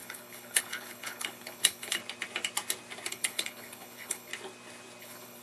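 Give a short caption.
Small metal clicks and taps, coming quickly and irregularly, as the mounting hardware of new wirewound power resistors is handled and fastened on the set's chassis.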